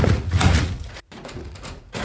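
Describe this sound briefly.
A cordless reciprocating saw cutting through wood in two long steady runs, with sharp knocks and heavy thuds of wood being struck and pried loose before, between and after them.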